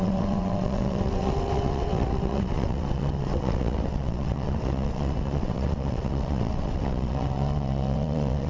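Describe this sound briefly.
Sport motorcycle engine running at speed through a series of curves, its pitch falling and rising several times as the throttle is rolled off and on, over a steady rush of wind and road noise.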